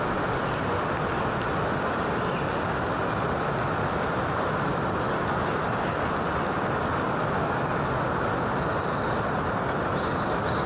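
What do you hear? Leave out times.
Steady rain falling, heard as an even hiss.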